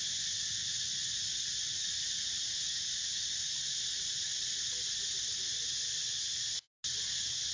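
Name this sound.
insects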